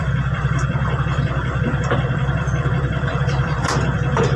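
Steady low hum of an engine idling, with a few sharp metal clicks from the truck's brake shoe assembly being handled, about two seconds in and twice near the end.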